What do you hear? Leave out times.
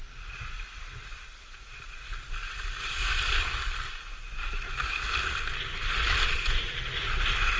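Skis sliding and scraping over snow.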